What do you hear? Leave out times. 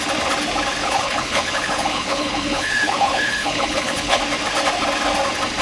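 Prusa MK4 3D printer printing at high speed with input shaping: its stepper motors whine and buzz in quickly changing pitches as the print head darts about.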